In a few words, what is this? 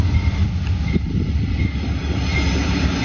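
freight train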